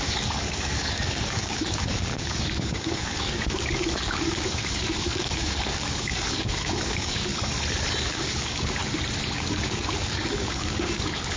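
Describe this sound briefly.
Water from a home-built fountain's PVC pipe jets spraying and pouring into a shallow plastic kiddie pool, a steady trickling splash. A few brief sharper splashes stand out now and then as puppies paw at the water.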